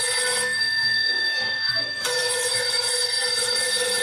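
Telephone ringing: one ring stops just under a second in, and the next starts a little after two seconds in and rings for about two seconds. A steady high tone runs underneath.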